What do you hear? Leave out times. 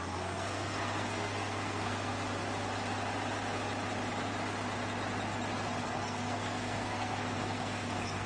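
Heavy earthmoving machine's diesel engine running steadily.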